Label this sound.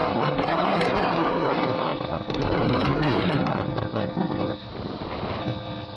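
wind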